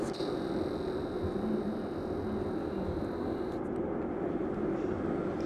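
Ceiling fan converted into a Bedini SG monopole pulse motor, running with a steady hum as its coil is pulsed and the rotor spins. A thin high whine sounds over it from about half a second in until near four seconds.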